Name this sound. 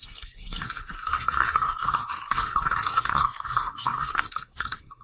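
pouring liquid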